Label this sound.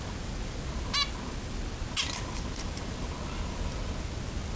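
zebra finch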